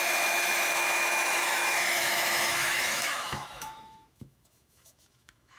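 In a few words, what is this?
hair dryer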